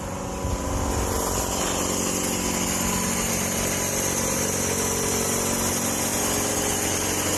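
An engine idling steadily, getting louder about a second in and then holding level.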